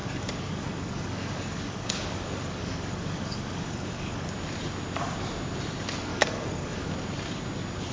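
Blitz chess play: wooden pieces set down on a wooden board and the chess clock pressed, heard as a handful of short sharp clicks and knocks, the loudest a little before the end, over a steady room hum.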